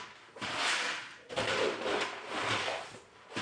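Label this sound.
paper towel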